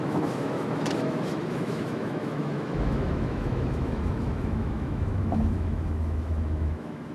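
Cabin noise of a Renault Clio V 1.3 TCe turbo petrol car at a steady cruise of about 100 km/h: a steady hum of engine, tyres and wind. A deeper low rumble joins about three seconds in and cuts off abruptly about a second before the end.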